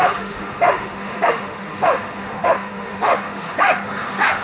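A dog barking steadily at a motionless protection helper, the guard-and-bark (hold and bark) of a protection trial: about eight sharp barks in an even rhythm, roughly one every 0.6 seconds.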